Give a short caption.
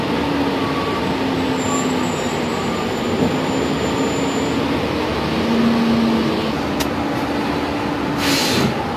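Cabin sound of a New Flyer XN60 articulated bus on the move, with its Cummins Westport ISL G natural-gas engine running under the road noise. The engine note rises and falls several times.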